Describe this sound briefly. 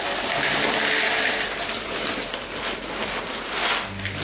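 Corn flakes poured from a plastic bag into a bowl.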